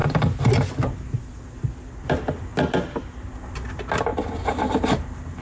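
Scattered knocks, clicks and rubs of hands handling a plastic oil bottle and the engine's rocker-cover oil filler cap while topping up the oil, in a few short clusters.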